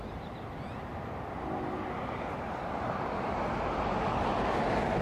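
Noise of a passing vehicle, swelling over a few seconds to its loudest near the end.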